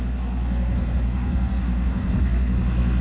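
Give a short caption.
Darjeeling Himalayan Railway toy train passing close by.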